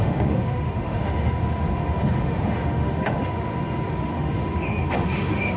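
Cabin noise inside an Iveco Daily route minibus on the move: steady engine and road rumble with a thin constant whine, and a sharp knock a little past halfway, then a lighter one near the end.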